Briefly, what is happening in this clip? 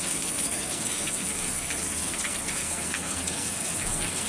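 Heavy rain falling steadily, an even, unbroken hiss.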